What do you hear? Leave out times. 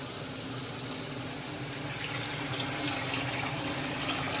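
A thin stream of water running from a Kent RO water purifier's tap into a metal pot, a steady filling sound over a steady low hum.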